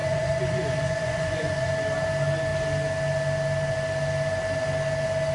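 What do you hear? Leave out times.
Steady whine and hum of running lab machinery during vacuum-assisted resin infusion: one strong high tone with a fainter higher one over a low hum, unchanged throughout.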